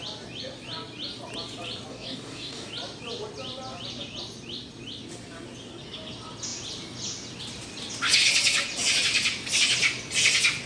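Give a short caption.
High-pitched chirping in a steady, even rhythm.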